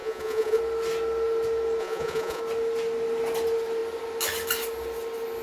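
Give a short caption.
Twisted copper wire ends being welded with a graphite electrode.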